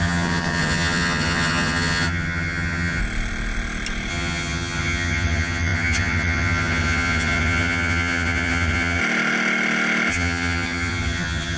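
A small engine runs steadily on the boat, a hum with several held tones that changes in tone about one and a half seconds in. A few faint ticks, then a couple of low thumps near the end.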